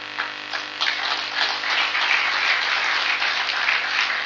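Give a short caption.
Audience applauding: a few scattered claps.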